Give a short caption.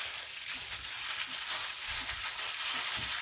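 A few light clinks.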